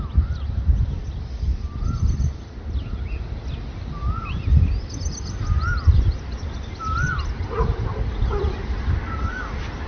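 A bird calling over and over, a short rising-then-falling note about every one to two seconds, with quick high twitters from smaller birds now and then. Underneath, a louder uneven low rumble of wind buffeting the microphone.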